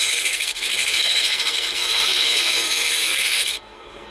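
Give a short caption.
Gouge cutting wood spinning on a lathe: a steady scraping hiss as the shavings peel off.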